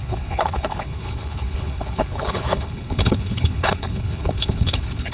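Small wire brush scrubbing old paint off the metal body of a 1985 Yamaha VMax brake master cylinder: quick, uneven scratching strokes.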